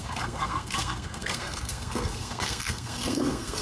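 Several pit bull dogs moving about at close range: faint scuffs and clicks of paws and bodies, with a short whine about three seconds in.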